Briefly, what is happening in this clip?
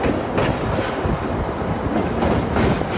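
Heritage streetcar from Australia rolling across a steel truss bridge: a steady rumble of the moving car, with the wheels clicking irregularly over the rail joints.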